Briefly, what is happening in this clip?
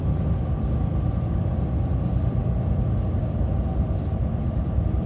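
Steady high-pitched chorus of night insects, with a low rumble underneath that slowly grows louder: the diesel locomotives of an approaching freight train still in the distance.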